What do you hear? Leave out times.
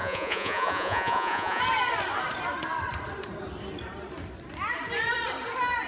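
Basketball game play in a gym: a ball bouncing on the court and sneakers giving short squeaks on the floor, echoing in the hall.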